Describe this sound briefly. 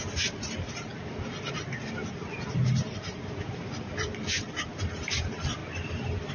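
Pen writing on paper, very faint: short scratching strokes as words are written out by hand.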